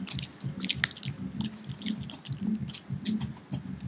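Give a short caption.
A young Pekingese dog chewing steadily on a rawhide treat, a regular run of chews with sharp clicks of teeth on the hide.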